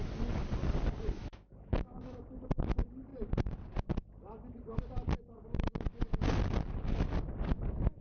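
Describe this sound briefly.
A man giving a speech in Bengali into a handheld microphone. The sound is loud and rough.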